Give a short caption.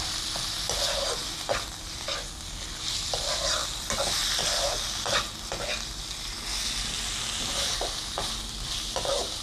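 Chicken pieces sizzling as they are sautéed in a frying pan, with a spatula scraping and knocking against the pan in irregular strokes as they are stirred.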